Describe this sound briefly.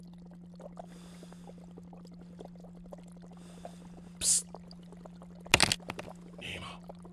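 Foley aquarium ambience: a steady low hum with water trickling and bubbling.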